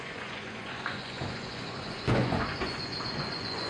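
Hot vegetable broth poured into a frying pan of garlic in hot oil, sizzling, with a single sharp knock a little over two seconds in.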